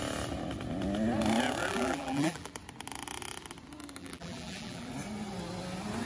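Small dirt bike engines revving as young riders come down a dirt track, the pitch rising and falling with the throttle. The sound drops away about two and a half seconds in, then another bike's engine builds up again near the end.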